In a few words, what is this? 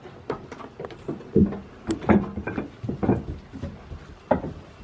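knocks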